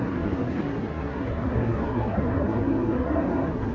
Prinzenallee, Soldiner Kiez, Wedding, Berlin, Deutschland - Prinzenallee, Berlin - In front of OKK
Prinzenallee, zwischen OKK und dem benachbarten Shop: Diskussion über notwendige Reparaturen an einer Leuchtreklame in Form einer Wasserpfeife.
Berlin, Germany, 10 November 2012